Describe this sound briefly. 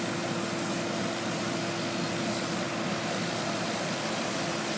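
New Holland 3550 AL combine harvester working through a barley crop, its six-cylinder Iveco/Fiat diesel engine and threshing machinery making a loud, steady drone with a held mid-pitched whine.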